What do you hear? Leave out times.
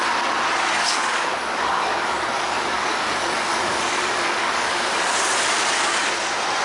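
Metrolink diesel-hauled commuter train rolling slowly past. A thin, high wheel squeal rises gradually in pitch over a steady rumble and hum, with a few short sharp clicks.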